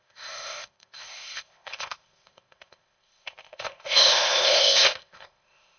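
Cordless hand drill started in two short bursts, its motor whine rising each time, then a hole saw cutting into sheet metal for about a second with a loud, harsh grinding screech. The hand drill spins too fast for the hole saw, and the cut is hard going.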